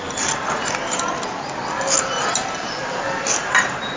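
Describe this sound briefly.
Steel scissors snipping through wool yarn, trimming a pompom: a dozen or so short, faint snips at an irregular pace.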